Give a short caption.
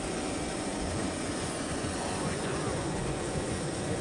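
Boeing 737 jet engines heard from inside the cabin, a steady engine noise with a high whine that grows gradually louder as the airliner powers up for its take-off roll.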